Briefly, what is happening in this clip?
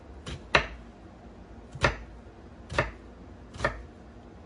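Chef's knife dicing an onion on a wooden cutting board.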